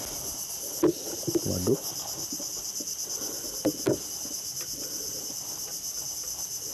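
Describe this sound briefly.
A steady, high insect chorus runs throughout.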